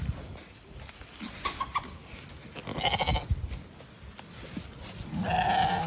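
Bleating from a flock of sheep and goats at feeding: a short, wavering bleat about three seconds in, then a longer, louder bleat near the end.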